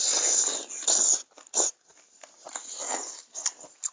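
Noodles of hand-cut kalguksu being slurped from soup: a long, loud slurp through the first second and a half, then shorter slurps about two and three seconds in, with small mouth clicks of chewing between.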